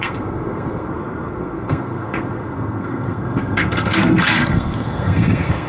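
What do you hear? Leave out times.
A few light clicks from a school locker's combination lock being worked.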